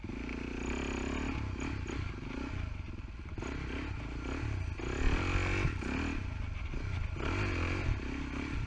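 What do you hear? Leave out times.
Suzuki DR-Z400E's single-cylinder four-stroke engine heard from on board while riding a dirt trail.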